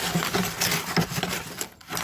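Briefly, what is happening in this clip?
Hand-cranked stainless steel meat grinder crushing dry puffed corn snacks into powder.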